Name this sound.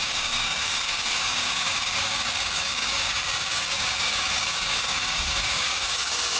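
power drill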